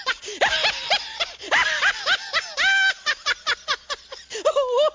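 High-pitched laughter in quick runs of short 'ha-ha' syllables. There is a long run over the first three seconds, a pause, then another burst near the end.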